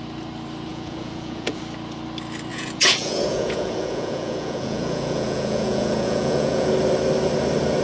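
Hydro jetter's engine running steadily. A little over two and a half seconds in there is a sharp burst, and then a rushing hiss of high-pressure water jetting through the sewer line builds and grows louder.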